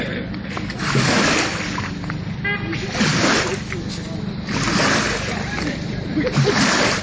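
Small waves washing up a concrete boat slipway, breaking louder about three times, over a steady low rumble.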